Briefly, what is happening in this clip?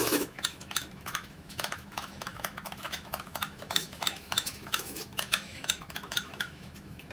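Handling sounds: a run of small rustles, crinkles and clicks.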